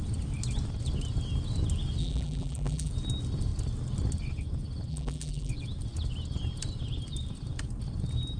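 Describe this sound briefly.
Campfire crackling over a steady low rush of flame.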